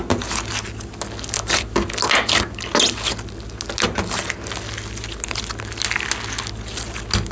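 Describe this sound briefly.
Hands kneading and squeezing a big lump of fluffy slime with small beads mixed in, making irregular sticky crackles and sharp pops, some much louder than others.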